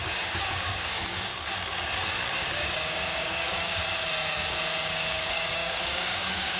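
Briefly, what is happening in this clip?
Electric drum drain-cleaning machine running steadily, its spinning cable being fed into a kitchen sink drain plugged with grease. Its motor tone rises and falls slowly as the cable meets varying resistance.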